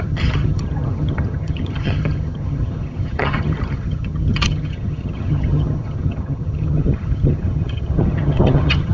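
Wind buffeting the microphone over water sloshing against a kayak's hull, a steady low rumble that grows louder near the end. A few sharp clicks from the fishing gear stand out.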